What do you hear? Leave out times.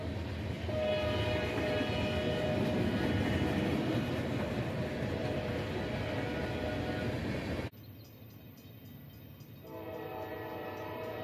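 Freight locomotive horns over the rumble of a passing train.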